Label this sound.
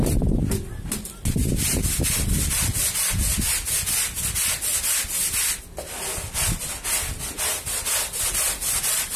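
scrub brush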